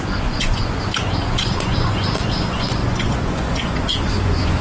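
Close-up eating sounds of a man chewing a mouthful of rice and curry with his mouth closed: wet mouth clicks and smacks about every half second.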